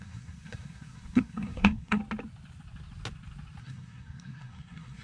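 Low wind rumble on an action camera's microphone, with a quick cluster of four or five knocks about one and a half to two and a half seconds in and a single click a little later.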